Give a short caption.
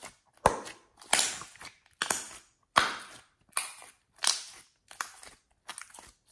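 Sticky glitter slime squeezed and pressed by hand, giving short wet pops and clicks.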